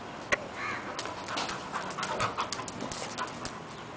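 A Labrador and a Lhasa Apso at play: a scatter of short, irregular clicks and scuffles, with brief dog sounds and faint panting.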